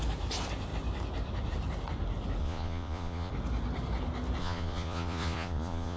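Shetland Sheepdog panting steadily at close range, with a couple of light clicks.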